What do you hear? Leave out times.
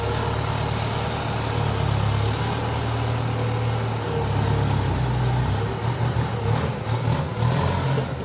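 Kubota M95-series farm tractor's diesel engine running under load as it works a rear rotary tiller through wet mud.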